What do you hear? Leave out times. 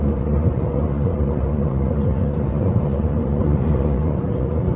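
JR Kyushu 783 series electric multiple unit running at speed, heard from aboard motor car KuMoHa 783-7: a steady rumble with an even hum and a high steady whine. A few short clicks sound now and then.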